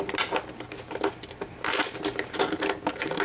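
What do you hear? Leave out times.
Plastic pieces of a YJ Axis Cube clicking and clacking irregularly as an edge piece is worked and pushed back into the half-assembled puzzle. The edges are a stiff fit and hard to push in.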